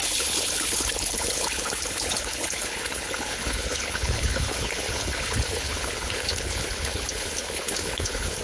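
Marinated chicken leg deep-frying in hot oil: a steady sizzle and bubbling with many fine crackles.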